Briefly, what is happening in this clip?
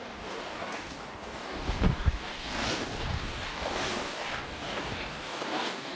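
Shallow muddy water splashing and sloshing as many people wade through it with bamboo polo fish traps.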